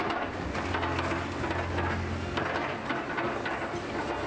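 Doosan excavators running steadily while their grapples pick through and drop demolition lumber, with repeated wooden clattering, knocking and cracking over the low drone of the diesel engines.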